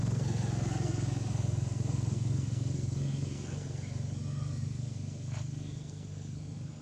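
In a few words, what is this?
engine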